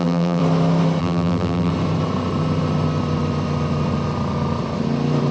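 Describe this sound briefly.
Yamaha MT-10's crossplane inline-four running through an Akrapovic exhaust. The engine note climbs several times as the throttle opens and sinks slowly in between as it eases off.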